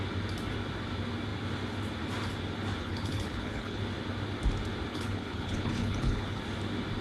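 A few faint, scattered computer mouse clicks over a steady low hum of room tone.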